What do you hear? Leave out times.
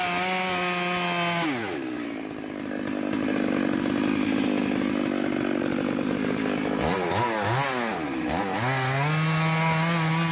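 STIHL MS 382 two-stroke chainsaw cutting through fallen palm stems.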